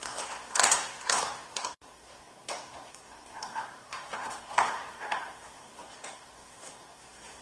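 Horizontal window blinds being handled, the slats rattling and clattering in a string of irregular rattles and clicks, loudest early on and again around the middle.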